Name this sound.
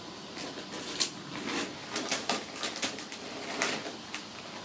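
rice paper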